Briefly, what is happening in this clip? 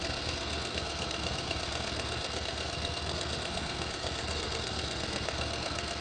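Sewing machine running continuously at a steady speed, a rapid, even mechanical chatter.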